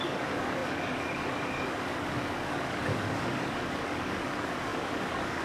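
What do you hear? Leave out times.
Steady running of a fire engine's motor at the scene, a constant low hum under a broad, even hiss.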